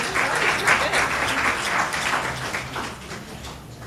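Audience applauding, a dense patter of many hands clapping that thins and dies away near the end.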